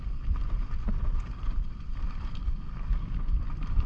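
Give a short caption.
Mountain bike riding along a dirt trail: wind rushing over the camera microphone over the rumble of the tyres.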